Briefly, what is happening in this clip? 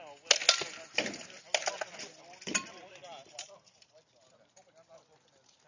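Rattan swords striking shields, helms and armour in SCA heavy combat, coming in three flurries of sharp cracks and clanks.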